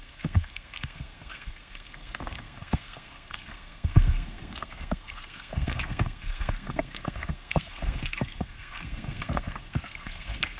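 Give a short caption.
Folding kayak being paddled: irregular water splashes and drips from the paddle, with dull knocks on the hull, a few of them louder than the rest.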